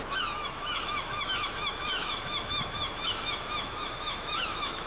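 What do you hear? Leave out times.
Steady outdoor wind noise.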